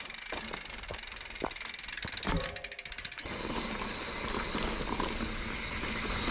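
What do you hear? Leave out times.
Mountain bike ridden over rocky dirt single track, picked up by a bike-mounted camera. Irregular clacks and knocks come first.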